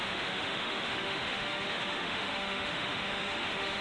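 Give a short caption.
Great Planes Cherokee R/C airplane in flight, heard from a camera on board: the engine and propeller run steadily under a loud, even rush of wind noise.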